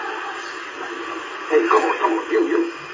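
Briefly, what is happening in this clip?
A man talking in a television studio interview, heard through a TV set's speaker: thin, tinny speech with no low end. The recogniser wrote none of it down.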